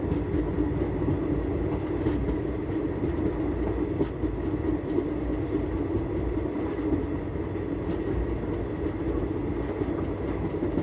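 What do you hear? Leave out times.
Indian Railways express passenger train running at speed, heard from an open coach doorway: a steady rumble of wheels on the rails with faint clicks.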